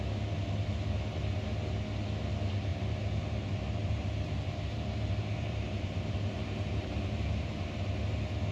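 A 190-horsepower tractor running steadily under load on its PTO, driving a forage blower that is blowing chopped corn silage up into a silo, heard from inside the tractor cab.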